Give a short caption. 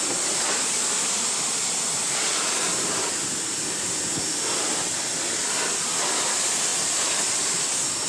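Pressure washer spraying a steady jet of water onto the rusty sheet metal of a car's door jamb and sill, the splash changing as the jet moves over the surfaces.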